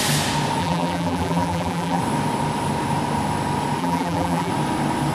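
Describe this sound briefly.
Hurco VMX64/40T vertical machining center powered up, with a steady hum and a faint whine.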